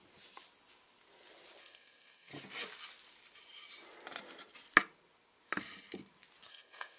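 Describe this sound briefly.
Wooden boards being handled on a wooden workbench: scattered light knocks, scrapes and rustling.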